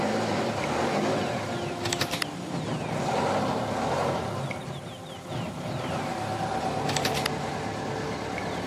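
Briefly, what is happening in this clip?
Small wooden fishing boat's inboard engine running steadily while the boat is under way.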